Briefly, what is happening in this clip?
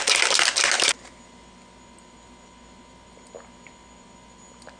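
BlenderBottle protein shaker shaken hard, its whisk ball rattling rapidly against the plastic to break up leftover clumps of whey protein.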